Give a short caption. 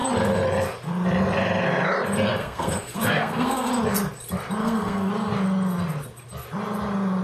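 Dogs growling in play while tugging a rope toy: a long string of drawn-out growls that rise and fall in pitch, broken by brief pauses.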